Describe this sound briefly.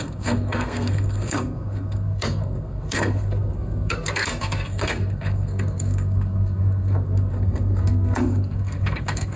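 Hands handling parts inside an open server chassis.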